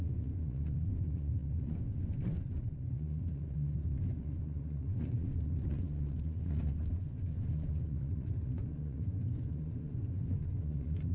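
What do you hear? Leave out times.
Car on the move heard from inside the cabin: a steady low rumble of engine and tyre noise, with a few faint ticks.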